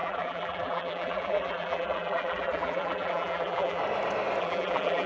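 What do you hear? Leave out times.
O gauge model passenger train, a streamlined diesel locomotive and its passenger cars, rolling along the track and growing louder as it comes close.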